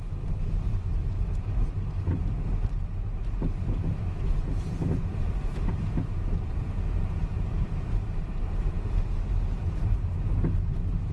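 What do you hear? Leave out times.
Car driving slowly along a dirt track, heard from inside the cabin: a steady low rumble of engine and tyres, with frequent small rattles and clicks as it goes over the uneven surface.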